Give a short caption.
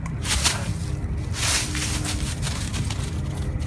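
Dry fallen leaves rustling and crunching underfoot in a few short bursts.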